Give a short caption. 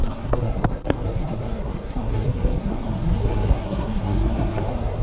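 Motorcycle engine running on the road with wind rush over the on-board microphone.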